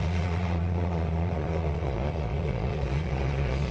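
Death metal band playing live: a steady, bass-heavy wall of distorted bass guitar, electric guitars and drums, recorded loud and muddy.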